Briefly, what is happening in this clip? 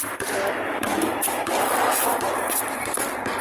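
A basketball bouncing on asphalt, giving sharp, irregularly spaced thuds as it is dribbled.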